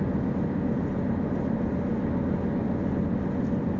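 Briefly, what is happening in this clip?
Steady road and engine noise of a car driving, heard from inside the cabin: an even low rumble with a faint steady hum.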